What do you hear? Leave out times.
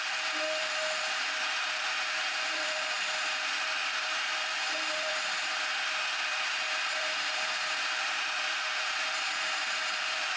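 A CNC router's 0.75 kW spindle running a 2 mm end mill through aluminium angle: a steady high whine over even cutting noise that does not break.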